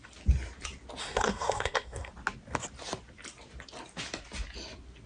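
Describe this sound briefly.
A person chewing and biting fast food close to a microphone, with scattered crisp crunches and wet mouth sounds.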